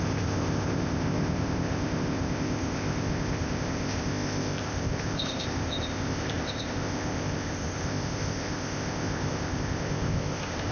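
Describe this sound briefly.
Steady low mechanical drone of machinery running.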